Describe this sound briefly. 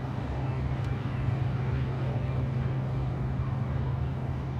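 Boat engine running steadily: a constant low hum over an even hiss.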